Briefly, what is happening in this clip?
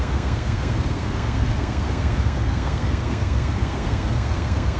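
Wind buffeting the microphone and water rushing past the hull of a moving boat: a steady rushing noise with a heavy low rumble.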